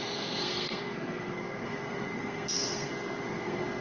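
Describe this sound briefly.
Railroad scanner radio.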